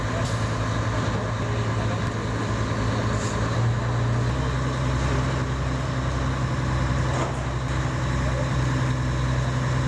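An engine running steadily at constant speed, giving an even low hum.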